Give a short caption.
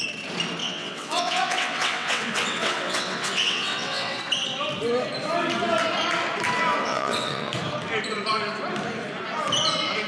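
Basketball bouncing on a hardwood gym floor during play, among shouting voices of players and spectators that ring in the large hall.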